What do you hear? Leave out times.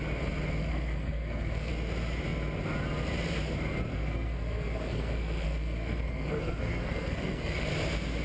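Party boat's engines running steadily at cruising speed, with a constant low hum, mixed with wind and water rushing along the hull.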